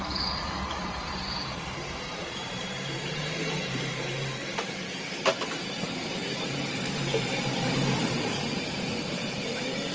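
Electric heat gun running steadily, its fan blowing with a low motor hum, as it heat-shrinks window tint film on a car windshield. A single sharp click about five seconds in.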